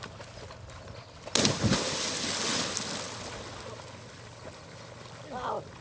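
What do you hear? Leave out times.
A person jumping from the bank into a lake.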